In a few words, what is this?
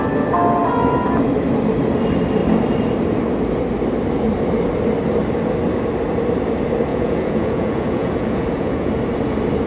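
train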